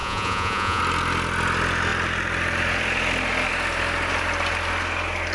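Powertrac 434 tractor's diesel engine running steadily as it pulls a 12-disc harrow, with a rushing hiss of the discs cutting through soil and plants that swells and fades midway.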